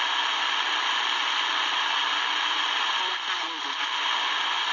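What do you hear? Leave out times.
Tecsun DR-920C portable radio's speaker on shortwave around 7 MHz while being tuned down the band.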